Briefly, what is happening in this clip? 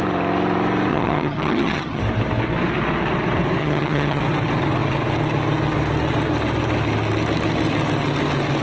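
Drag car engine running at low revs and idling.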